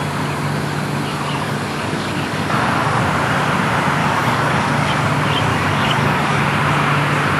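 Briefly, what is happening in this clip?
Outdoor dawn ambience: a steady background hum and hiss with a few faint, short bird chirps.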